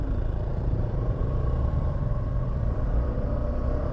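Motorcycle riding along at steady speed, its engine running under a heavy low rumble of wind on the microphone.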